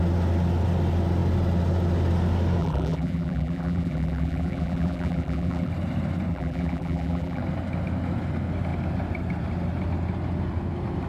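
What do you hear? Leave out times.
Kubota DC-105X combine harvester's diesel engine running steadily under harvesting load, a loud, even drone heard from the operator's seat.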